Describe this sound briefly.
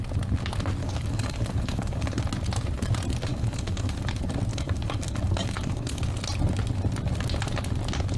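Fireplace crackling: irregular snaps and pops over a low steady rumble, with a few sharper, louder pops.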